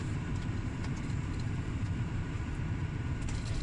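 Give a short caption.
Volvo FH460 truck's 13-litre six-cylinder diesel engine and road noise heard inside the cab: a steady low rumble as the truck rolls along.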